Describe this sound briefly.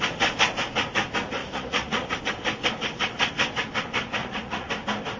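Southern Pacific 4449, a GS-4 4-8-4 steam locomotive, working at speed with rapid, even exhaust beats from its stack.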